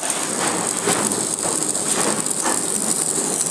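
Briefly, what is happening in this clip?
Electric arc welding with a stick electrode on the seam of a large iron karahi.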